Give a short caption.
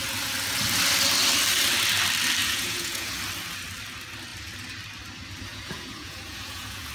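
HO scale Goodyear train set running fast on sectional track, its motor and wheels making a steady whir.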